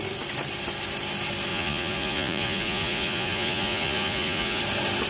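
Automatic caster wheel assembly machine running: a steady mechanical whir and hiss with a thin steady hum through most of it.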